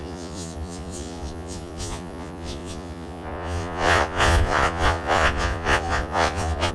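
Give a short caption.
A knife cutting through the crust of a filled seeded sourdough loaf.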